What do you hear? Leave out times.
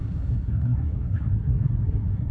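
A steady low rumble, with a few faint ticks.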